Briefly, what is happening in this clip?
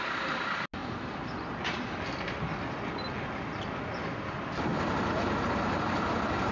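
Steady running of an idling fire engine.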